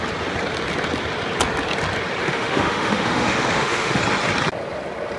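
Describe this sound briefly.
Lionel O-gauge model passenger cars rolling past close by on three-rail track: a steady rumble and hiss of wheels with scattered sharp clicks over the rail joints.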